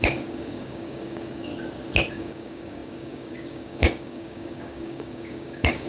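Countdown ticks: four short, sharp clicks evenly spaced about two seconds apart over near silence, marking the answer time in a quiz.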